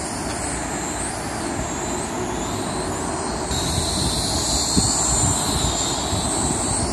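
Small quadcopter drone's propellers whining in flight, the pitch wavering up and down. The whine gets louder about three and a half seconds in.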